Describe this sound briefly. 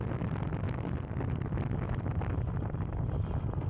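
Electric motor whine of a radio-controlled Losi 1968 Ford F100 no-prep drag truck, rising in pitch as it accelerates, a few times over. Heavy wind rumble on the microphone runs under it and is the loudest part.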